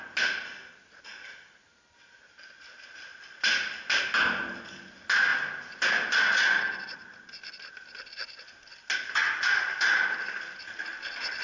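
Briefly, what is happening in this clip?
Paintball markers firing.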